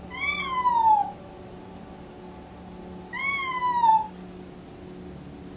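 Deaf, pregnant white cat meowing twice, about three seconds apart, each call rising briefly and then falling in pitch: her restless meowing is a sign of pre-labor.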